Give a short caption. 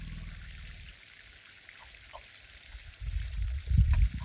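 Young elephant calf grazing, with small clicks and rustles of grass being plucked.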